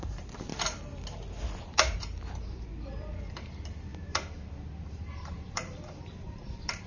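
Screwdriver and hand tools clicking and knocking against the metal and plastic parts under a Suzuki Smash 115's seat: about five sharp, scattered clicks, the loudest about two seconds in.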